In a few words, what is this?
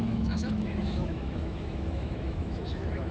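car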